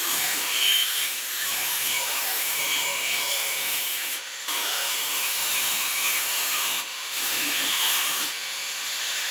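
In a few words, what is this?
angle grinder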